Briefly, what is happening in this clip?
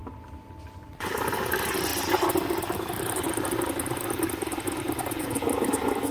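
Espresso machine steam wand frothing milk in a stainless steel pitcher.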